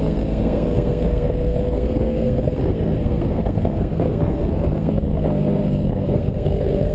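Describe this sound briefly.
Motorcycle engine running under the rider at changing revs. Its pitch climbs and drops back in steps through the bends.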